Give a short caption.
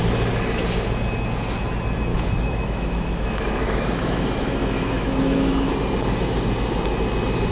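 Diesel engine idling steadily, a low even hum.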